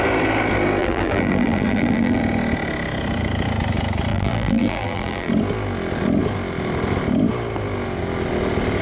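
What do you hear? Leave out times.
Dirt bike engine running under way on a paved road, with wind rushing over a helmet-mounted microphone.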